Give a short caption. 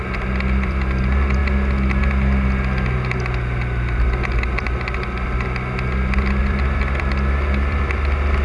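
Motorcycle engine, recorded from a camera mounted on the bike.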